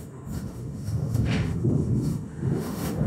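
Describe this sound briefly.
A sparkler being lit at a small flame, catching with faint, scratchy fizzing and a few crackles.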